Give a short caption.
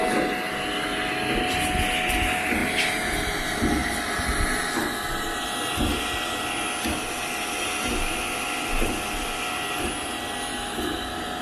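CoreXY 3D printer running a print: its fans give a steady whine while the stepper motors hum and shift in pitch as the print head moves back and forth. A few brief clicks are heard along the way.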